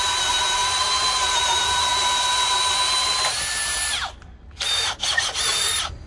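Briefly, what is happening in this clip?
Makita cordless drills boring into a wooden beam with a 26 mm auger bit. Three long runs of steady motor and gearbox whine, broken by a few short blips and abrupt cuts between runs.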